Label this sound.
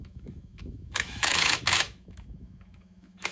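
impact wrench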